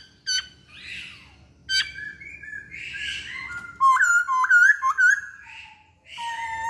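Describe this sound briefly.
Caged masked laughingthrush (poksay Hongkong) singing: a few sharp chirps.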